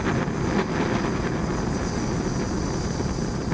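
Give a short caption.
Handheld torch flame hissing steadily as it burns on top of a wooden drink-smoker lid.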